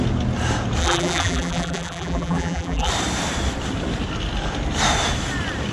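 Ottobock B500 electric wheelchair rolling along a paved path: a steady low rumble of its tyres and drive, with three short rushes of wind on the microphone.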